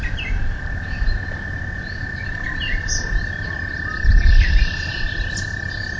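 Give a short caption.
A long, steady frog trill on one pitch.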